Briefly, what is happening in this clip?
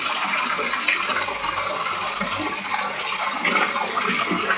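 Pond water splashing and churning without a break, a dense mass of many small splashes, where a crowd of fish jostles at the surface.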